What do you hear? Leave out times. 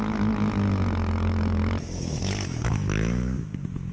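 Quad bike (ATV) engines revving and accelerating hard off-road, pitch rising and falling with the throttle.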